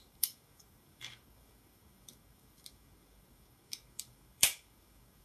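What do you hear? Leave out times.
Small plastic LEGO bricks being pressed and snapped together by hand: scattered sharp clicks.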